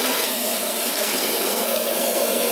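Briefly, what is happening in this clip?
Electric hand mixer running steadily on its stand bowl, beaters whipping a coffee mixture for dalgona: a continuous motor hum with a few scattered clicks.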